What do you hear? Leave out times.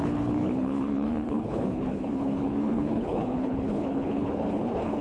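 KTM enduro motorcycle engine under way off-road, revving up and dropping back repeatedly as the rider works the throttle and gears, with wind rushing over a helmet-mounted microphone.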